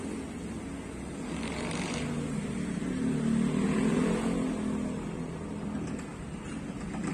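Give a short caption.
A motorcycle engine running, its pitch wandering up and down, with a few light metallic clicks of hand tools.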